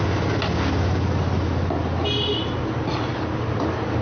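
A steel serving spoon scooping biryani and knocking against the side of a large metal biryani pot, a handful of sharp clicks, over a steady hum of traffic noise. A brief high-pitched tone sounds about one and a half seconds in.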